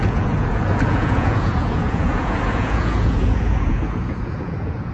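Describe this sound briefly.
Road traffic on a city street.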